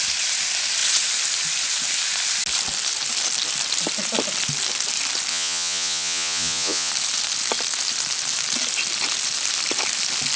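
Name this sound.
frying fish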